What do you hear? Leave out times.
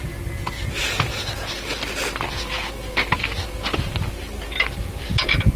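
Light clicks and rubbing of hand tools being worked on a Caterpillar 3508 diesel engine.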